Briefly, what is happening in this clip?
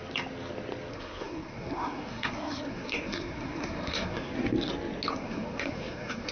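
Close-miked chewing and biting of a fried-chicken tortilla wrap, with irregular crisp crunches and wet mouth clicks throughout.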